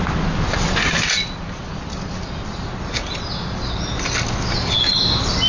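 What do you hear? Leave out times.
Small knife whittling a thin stick into shavings for fire kindling: a long run of short, sharp scraping cuts.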